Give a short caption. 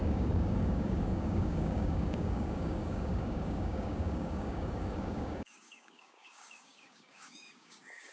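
Loud, deep road and engine noise heard from inside a moving car.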